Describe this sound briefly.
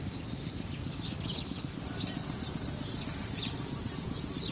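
Open-field ambience: wind buffeting the microphone with a low rumble, a steady high-pitched whine and scattered bird chirps.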